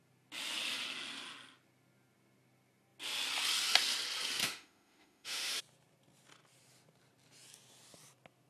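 PicooZ micro helicopter motor and plastic gear train driving a tiny model coach, whirring in short bursts as the throttle is blipped: two bursts of a second or more, a short one, and a fainter one near the end.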